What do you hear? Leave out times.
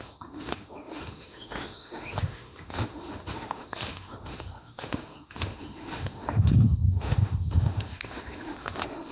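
Footsteps crunching irregularly along a dry dirt and leaf-litter forest path, with faint bird chirps.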